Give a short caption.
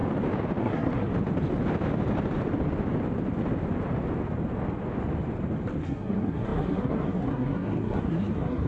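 Motorcycle riding along a road: a steady rush of wind on the microphone over the running engine.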